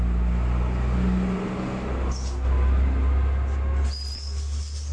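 Steady low mechanical hum, like a motor or engine running, which cuts out near the end as a hiss with short high whistling notes comes in.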